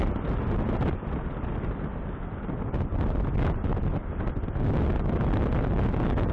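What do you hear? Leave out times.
A Smart Roadster driving at speed, heard as heavy wind buffeting on the microphone mixed with road and engine noise.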